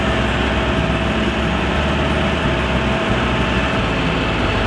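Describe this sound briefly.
Tractor engine running steadily as it tows a trailer at low speed, with a constant thin whine above the rumble.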